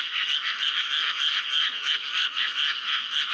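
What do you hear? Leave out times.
A dense chorus of many frogs croaking at once, a continuous mass of rapid, overlapping pulsed calls.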